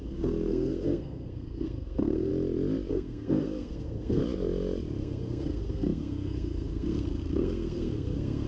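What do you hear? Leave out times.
Yamaha dirt bike engine running hard, the throttle opening and closing constantly, with knocks and rattles from the bike over rough ground.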